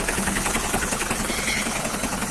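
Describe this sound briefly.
Mitsubishi L300's 2.5-litre diesel engine idling steadily, with a diesel knock, heard close up at the valve cover with the oil filler cap off. This is shown as a blow-by check: the owner says the engine still runs smoothly but some smoke is already showing, though it is still holding up.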